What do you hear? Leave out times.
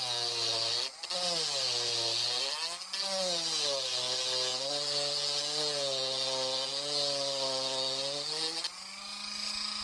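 Dremel rotary tool with a small grinding bit cutting through a fiberglass cowling.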